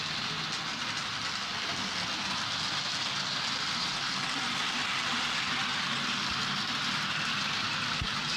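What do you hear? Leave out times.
H0-scale model train running along the layout's track: a steady whir of its small electric motor with the light rattle of its wheels on the rails.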